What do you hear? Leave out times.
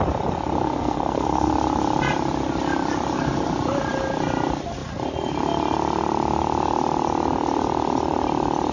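Motorcycle engine running steadily under way, heard from the rider's seat.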